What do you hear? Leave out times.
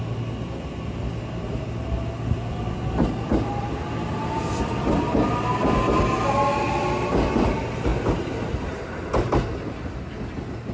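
Electric multiple-unit train running along a station track. Its running noise is steady.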